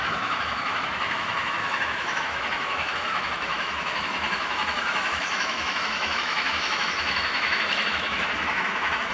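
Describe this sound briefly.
Model train running on the layout track: a steady rolling rumble and hiss of wheels and motor.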